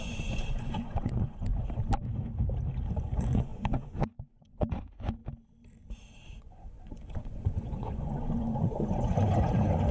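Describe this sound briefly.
Underwater sound of a scuba diver breathing through a regulator.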